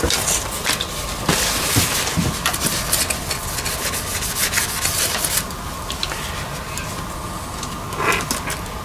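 Hands working on small parts and tools: scattered light clicks and rubbing, busier in the first half.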